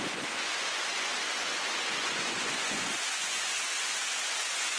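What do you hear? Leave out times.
Cascade waterfall pouring over stepped rock ledges close to the microphone: a steady, loud rush of water.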